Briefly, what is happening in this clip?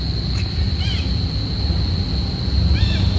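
Night ambience: a steady high-pitched insect trill over a low rumble.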